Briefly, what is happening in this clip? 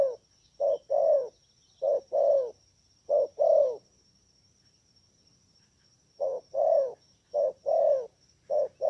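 Dove cooing.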